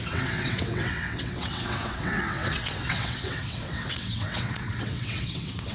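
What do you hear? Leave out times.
Birds calling among trees: short, scattered calls over a steady outdoor background.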